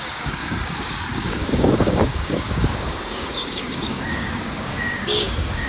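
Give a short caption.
Outdoor street ambience.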